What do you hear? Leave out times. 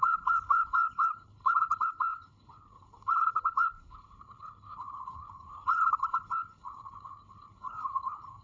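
Zebra dove (perkutut) cooing in bursts of rapid staccato notes.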